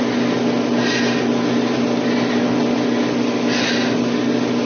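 Steady mechanical hum, with two short hissing sounds about a second in and near four seconds.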